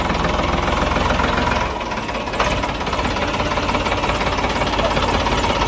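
Ford 3610 tractor's three-cylinder diesel engine running steadily; its note changes about one and a half seconds in, with a short dip in level and a click just after.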